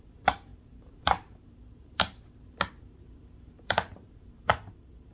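Silicone pop-it fidget toy bubbles pressed through one at a time with a fingertip, each giving a sharp pop. There are about eight pops at uneven intervals of roughly a second or less, two of them in quick succession near the end.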